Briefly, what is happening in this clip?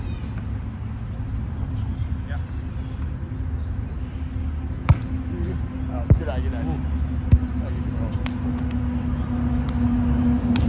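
A volleyball being struck by hands and forearms in a rally.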